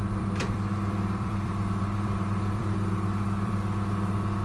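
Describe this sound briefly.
A motor running steadily with a low, even hum that does not change, with a few light clicks over it.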